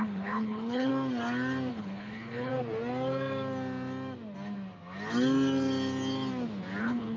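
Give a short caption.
Ski-Doo Summit snowmobile's two-stroke engine revving up and down again and again as the throttle is worked through deep snow.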